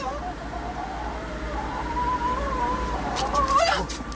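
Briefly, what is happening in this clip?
Wordless voices.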